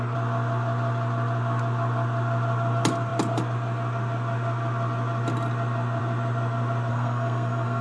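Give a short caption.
Metal lathe running with a steady motor hum while turning a small metal ferrule for a cable adjuster.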